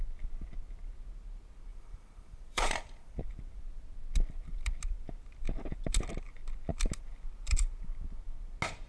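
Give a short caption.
CZ P10F pistol fired in a timed qualification string.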